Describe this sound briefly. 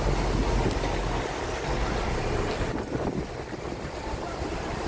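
Wind buffeting the microphone on an excursion boat's open deck, over the low rumble of the boat's engine.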